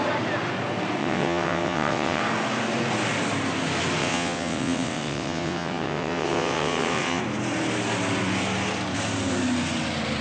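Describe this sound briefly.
Several IMCA sport modified race cars with V8 engines racing laps around a dirt oval. The engines rise and fall in pitch as the cars come through the turns and down the straights.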